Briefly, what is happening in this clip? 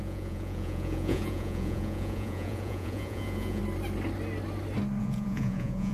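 Mini excavator's diesel engine running steadily under load as it digs and swings soil.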